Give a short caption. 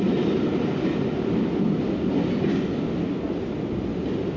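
Passenger train coaches rolling past close by: a steady rumble.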